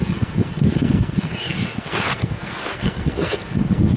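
Close handling noise: rustling and light scraping as nylon string is drawn through a notch in the rotten end of a dead stick, testing that it slides freely without binding. One brief faint squeak comes about halfway through.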